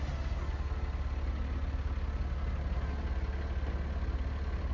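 Truck engine idling steadily with an even, fast, low throb.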